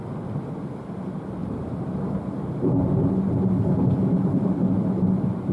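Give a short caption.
Thunder.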